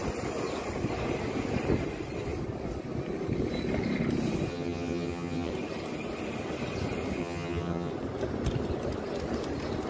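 Steady rumbling noise of a mountain bike rolling along an asphalt street: tyre rumble and wind rushing over the microphone.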